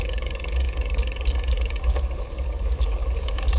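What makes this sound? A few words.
wind noise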